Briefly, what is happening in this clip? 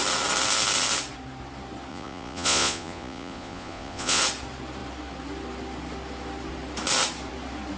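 MIG welder crackling as it lays welds to fill holes in car body sheet steel.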